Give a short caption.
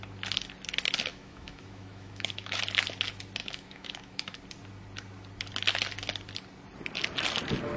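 Clear plastic cellophane bag around a set of small peanut butter jars crinkling as it is handled, in about four short spells.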